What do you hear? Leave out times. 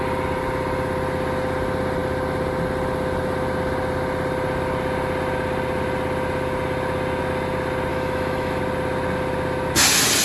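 Air compressor of the SNCF BB 15027R electric locomotive running with a steady pitched hum.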